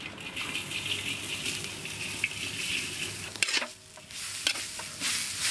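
Food sizzling and being stirred in a hot cooking pan. The sizzle drops out briefly about three and a half seconds in, and a few metallic clinks of a utensil against the pan come near the end.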